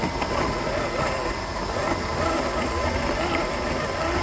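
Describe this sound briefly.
Stock 180-size brushed motor and plastic gearbox of a WPL RC crawler whining, the pitch wavering up and down with the throttle, with a few short clicks.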